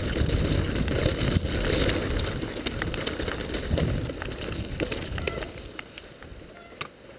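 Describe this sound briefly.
Mountain bike descending a rough dirt and rock trail, heard from a camera mounted on the rider: steady wind buffeting and tyre rumble, with frequent rattles and knocks from the bike over roots and stones.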